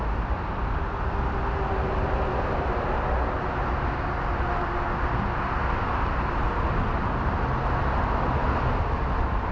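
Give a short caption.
Boeing 777 airliner's twin jet engines during landing: a steady rushing jet noise as it flares, touches down and rolls out along the runway.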